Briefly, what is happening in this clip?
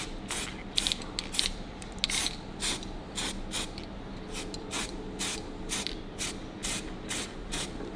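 Aerosol spray-paint can hissing as it coats a speedometer housing in black.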